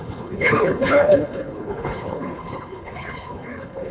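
Children's voices shouting and calling out in play, the loudest high calls about a second in, with quieter voices chattering around them.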